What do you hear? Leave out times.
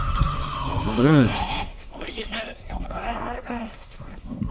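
Police body-camera audio.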